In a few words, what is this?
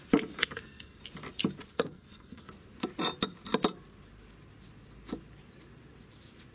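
wire brush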